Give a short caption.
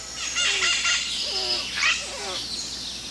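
Birds calling in the trees: whistled notes, chirps and sweeping calls, several at a time.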